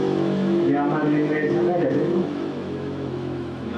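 Indistinct talking with a steady low hum underneath. The talking fades out about two and a half seconds in.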